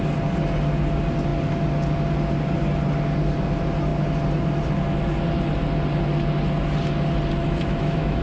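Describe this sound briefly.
Steady cabin noise of an Airbus A321 taxiing, heard from a window seat over the wing: jet engines at low thrust with a constant low hum and a faint higher steady tone.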